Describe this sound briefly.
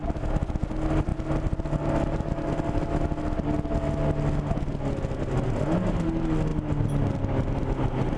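1978 Ford Capri's modified 2.0-litre Pinto four-cylinder engine driven hard, heard from inside the cabin, beginning a moment in after a brief silence. The revs climb and drop several times as the driver works through the gears.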